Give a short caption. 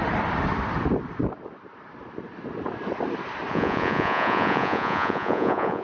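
Gusty wind buffeting the microphone over a steady roar.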